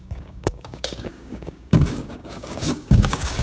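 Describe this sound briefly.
Hands rummaging in a cardboard box of plastic supplement tubs and paper pamphlets: a few light clicks.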